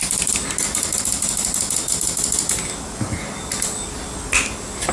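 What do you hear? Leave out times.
Computer mouse.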